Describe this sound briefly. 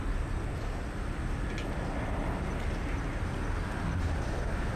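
Airbus A320 airliner's jet engines on final approach: a steady low rumble and hiss that slowly grows louder as the plane nears touchdown.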